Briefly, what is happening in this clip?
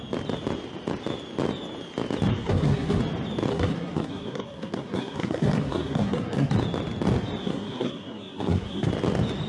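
Mascletà firecrackers going off in a dense, continuous barrage of bangs, with ground charges and aerial bangers mixed.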